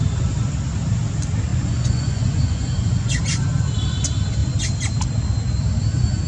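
Baby monkey squeaking: a few short, high-pitched squeaks about halfway through and again around four and a half seconds in, over a steady low hum.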